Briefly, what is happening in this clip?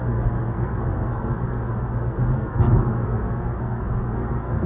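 Steady road and engine noise inside a Volkswagen Scirocco's cabin, cruising at motorway speed of about 120 km/h.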